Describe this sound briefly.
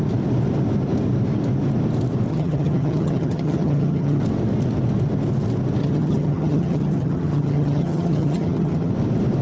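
Boeing 787-8 passenger cabin at cruise: the steady low rumble of airflow and jet engines, unchanging throughout.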